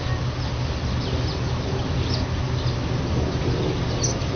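A steady low rumble with a few faint, short bird chirps scattered over it; no cat call is heard.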